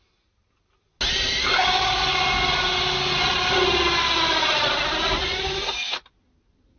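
Cordless drill running a hole saw through a wooden floor. It starts abruptly about a second in, runs steadily with its pitch sagging slightly under load, and cuts off abruptly near the end.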